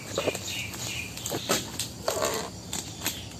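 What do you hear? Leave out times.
Oil palm harvesting with a pole-mounted chisel (dodos): several sharp knocks as the blade is jabbed at the fruit-bunch stalk.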